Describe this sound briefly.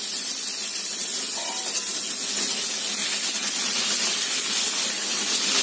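Raw green mango pieces frying in hot mustard oil with dried red chilli and panch phoron in a kadai: a steady sizzling hiss.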